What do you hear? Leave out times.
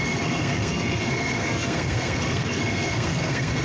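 Helicopter in cruise flight heard from inside the cabin: a loud, steady drone of engine and rotor noise with a constant high whine over it.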